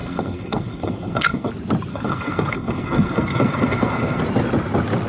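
Water lapping and trickling against a plastic kayak hull, with one sharp click about a second in.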